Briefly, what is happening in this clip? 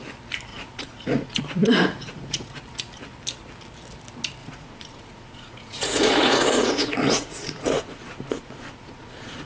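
Close-miked eating of ripe seedless watermelon: juicy, crunchy bites and chewing.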